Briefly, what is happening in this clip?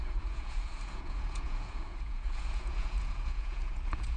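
Wind buffeting the microphone of a camera riding along on a mountain bike descending fast, with frequent short clicks and rattles from the bike over rough trail.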